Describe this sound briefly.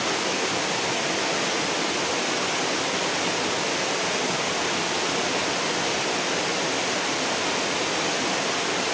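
Steady rushing of flowing stream water, an even hiss that does not change.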